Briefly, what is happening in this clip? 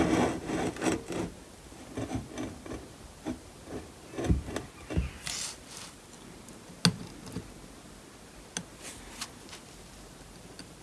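Gloved hands handling solder wire and laying it on a brass cartridge case on a stone tile.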